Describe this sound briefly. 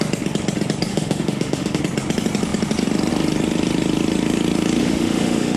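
Classic two-stroke Vespa scooter engine running steadily while riding along.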